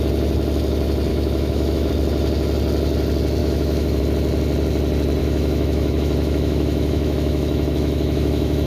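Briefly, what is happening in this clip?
2011 Peterbilt semi-truck's diesel engine running at a steady cruise while pulling a loaded grain trailer, heard from inside the cab as a loud, even, deep drone mixed with road noise.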